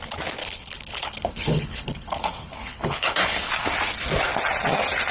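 Plastic and paper packaging crinkling and rustling in the hands as a rolled diamond-painting canvas is unwrapped, with irregular sharp crackles.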